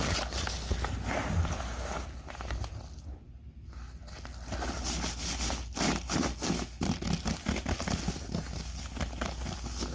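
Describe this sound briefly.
Yellow padded paper mailer crinkling and rustling as it is handled and squeezed up close to the microphone.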